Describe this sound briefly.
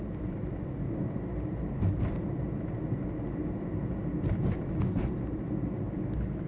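Road and engine noise heard from inside a moving car's cabin: a steady low rumble, with a few brief clicks and rattles along the way.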